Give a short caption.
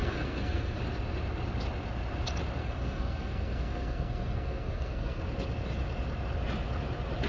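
Diesel locomotive engine running steadily: a continuous heavy low rumble with a few faint steady tones over it and some light clicks.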